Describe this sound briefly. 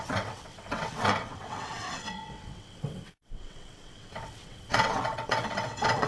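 Wooden spatula scraping and stirring a thick ragi flour mixture around a steel kadhai in uneven strokes.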